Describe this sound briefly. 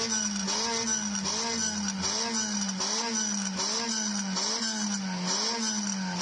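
Red Nissan Micra's engine revved hard and held high through its exhaust.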